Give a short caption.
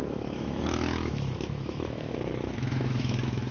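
Engine of a motorcycle-with-sidecar tricycle running just ahead, its pitch shifting up and down with the throttle, over steady road noise.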